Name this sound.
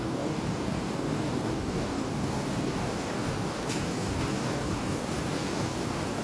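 floodwater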